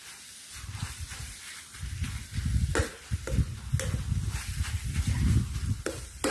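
A metal spoon stirring and scraping thick chili paste in a small electric frying pan, with a faint sizzle of frying. Several sharp clinks of the spoon against the pan come from about two and a half seconds in.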